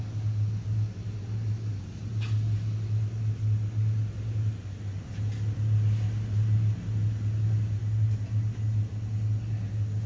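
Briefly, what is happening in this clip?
A steady low rumble that runs unbroken and hardly changes, with a few faint clicks over it.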